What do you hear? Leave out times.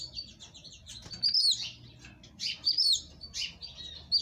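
Caged house finch singing long, warbling phrases.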